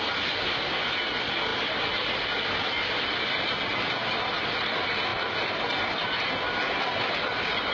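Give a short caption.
Automatic rotary bottle filling and capping machine running.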